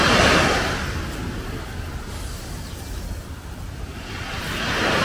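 Cars passing on the road behind a beach: two swells of rushing noise, one fading about half a second in and another building near the end, over a steady low rumble and the wash of small waves.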